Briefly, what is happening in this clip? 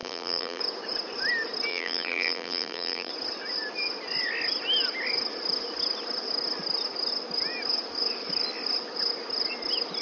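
Woodland ambience of insects chirping in a steady, high, pulsing cricket-like trill.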